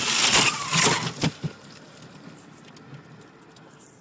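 A heavy object crashing into a car's windshield: a sudden loud impact with glass breaking and debris clattering for about two seconds, ending in a few sharp knocks. Steady road noise from inside the cabin follows.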